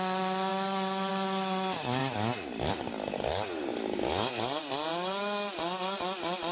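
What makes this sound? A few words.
chainsaw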